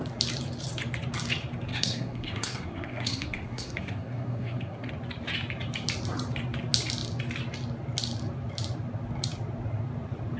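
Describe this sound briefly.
Dry kibble clicking and rattling inside a plastic treat-dispensing wobble toy as a small dog noses it, mixed with the dog crunching the pieces that spill out.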